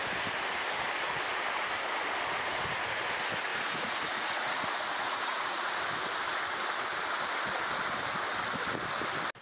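Steady rush of water from a mountain stream among limestone boulders. It cuts off abruptly near the end, leaving a fainter steady hiss.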